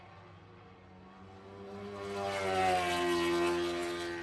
Unnamed Road, Derby, UK - British Motorcycle Grand Prix 2005 ... MotoGP warm up
British Motorcycle Grand Prix 2005 ... MotoGP warm up ... single point stereo mic to mini-disk ...
24 July 2005, 10:00